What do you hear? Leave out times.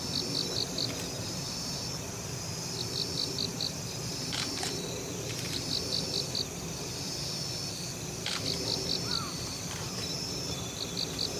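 Insects singing faintly in the grass.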